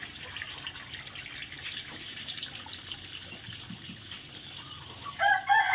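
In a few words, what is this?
rooster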